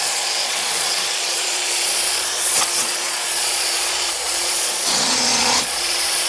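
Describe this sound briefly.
INGCO RH10508 1050-watt rotary hammer in hammer-only (chisel) mode, its flat chisel rapidly hammering and chipping a groove into a plastered brick wall.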